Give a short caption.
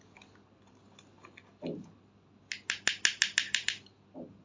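Small plastic spatula scraping pressed eyeshadow powder out of a metal compact pan: faint scratches and clicks.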